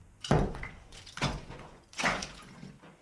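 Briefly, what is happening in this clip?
Demolition of a modern plaster-and-brick fireplace hood.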